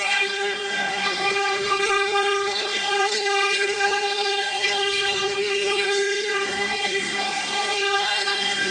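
Multi-spindle CNC engraving router running, its spindle motors giving a steady high-pitched whine with a hiss behind it.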